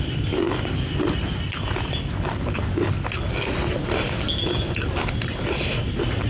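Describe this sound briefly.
Close-up eating sounds: chewing and crunching of rice noodles and crisp raw vegetables, with clicks of a spoon and fork.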